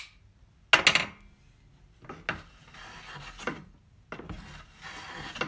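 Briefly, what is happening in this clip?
Three sharp knocks of wood on wood and a short clatter.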